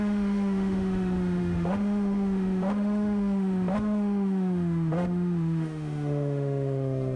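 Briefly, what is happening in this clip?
Ferrari F8 Tributo's twin-turbo V8 heard from inside the cabin on a launch-control run. The engine note climbs hard through five quick upshifts.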